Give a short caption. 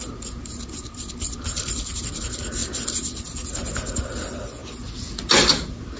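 Paintbrush rubbing and scratching acrylic paint onto a painting surface in short strokes, faint.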